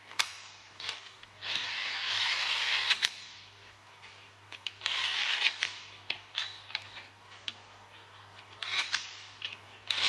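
Cordless impact wrench running bolts down in two bursts, the first about one and a half seconds in and lasting about a second and a half, the second shorter, about four and a half seconds in. Between and after the bursts come sharp metallic clicks and knocks of tools and sockets.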